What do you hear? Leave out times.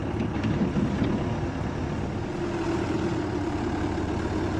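Diesel engine of heavy farm or construction machinery idling steadily.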